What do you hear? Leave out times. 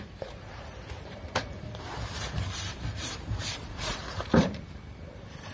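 Plastic locking collar on an aluminium telescopic pool-skimmer pole being twisted and worked by hand, giving quiet rubbing and scraping.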